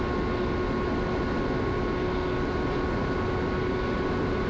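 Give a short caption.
Motorcycle engine running at a steady cruising speed under heavy wind rush on the microphone.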